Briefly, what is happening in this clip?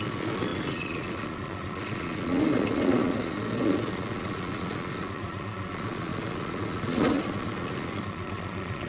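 South Bend bench lathe running over a steady motor hum.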